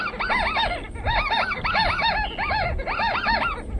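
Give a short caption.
Harsh, honking bird calls.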